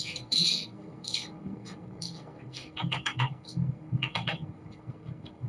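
Small cat toy rattling and clicking as it is shaken in the hands, in short irregular bursts, with a quick run of clicks a little past two and a half seconds in and another about four seconds in.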